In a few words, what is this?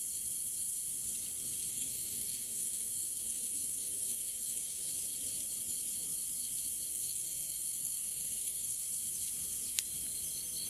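insects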